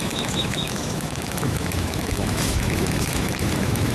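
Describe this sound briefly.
Campfire crackling, with a steady run of small irregular pops and snaps.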